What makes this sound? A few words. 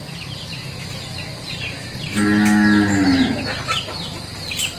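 cow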